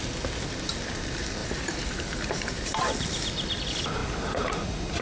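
Utensil scraping and knocking inside a non-stick Trangia cooking pot as scrambled eggs are scraped out onto a plate. It comes as scattered short scrapes and clicks, the sharpest about two and a half seconds in and a quick pair near the end.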